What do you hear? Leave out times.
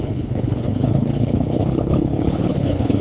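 Kawasaki KLR650's single-cylinder four-stroke engine running at low trail speed, with the throttle opening up in a few short surges.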